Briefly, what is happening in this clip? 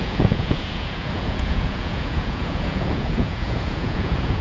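Sea surf washing and breaking over rocks, with wind rumbling on the microphone; a wave surges louder.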